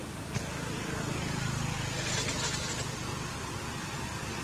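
Steady low rumble of a running motor vehicle engine, with one sharp click about half a second in and a short scratchy rustle around two seconds in.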